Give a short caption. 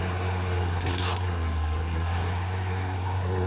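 Komatsu mini bulldozer's diesel engine running steadily under work.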